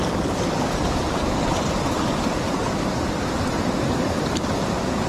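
Water rushing steadily over a low dam spillway and churning in the foam below it.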